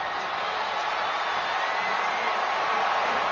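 Large stadium crowd cheering steadily as a touchdown is scored.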